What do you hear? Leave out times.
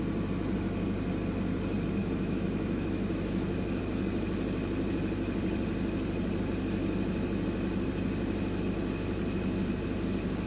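FAW 16 kVA diesel generator set with a Perkins engine running steadily at constant speed inside its sound-proof canopy, just after being started for a test run.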